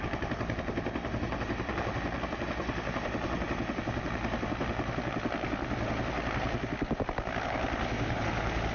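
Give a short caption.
Bell 212 twin-turbine helicopter with a two-bladed main rotor approaching and coming down into a low hover to fill its slung water bucket. The rotor beats steadily, and a high turbine whine grows stronger as it nears.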